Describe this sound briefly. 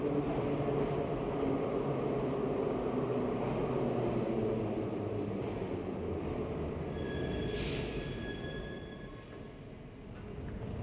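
Metro train running on the rails with a steady rumble and a whine that slowly falls in pitch as it slows.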